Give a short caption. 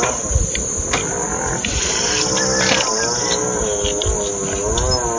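Sharp clicks of scissors snipping a mosaic tile sheet.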